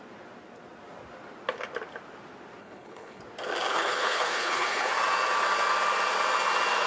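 A few knocks about one and a half seconds in, then a countertop blender's motor starts a little after halfway and runs steadily, chopping tomato pieces in an open, uncovered jar.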